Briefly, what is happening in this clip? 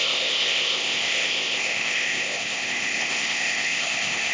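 Radio-controlled full-metal Tiger tank driving across grass: a steady mechanical whine and hiss from its drive motors, gearboxes and metal tracks.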